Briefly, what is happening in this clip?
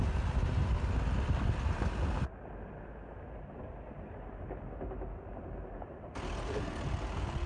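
Steady engine and road rumble of a moving pickup-type passenger vehicle, heard from inside the cabin.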